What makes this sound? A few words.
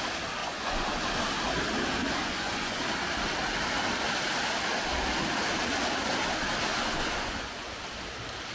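surf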